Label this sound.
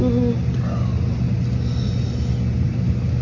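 low drone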